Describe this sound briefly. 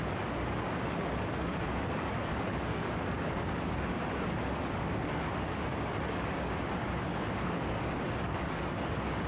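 Steady rain falling, an even hiss that holds at one level throughout, with no thunder.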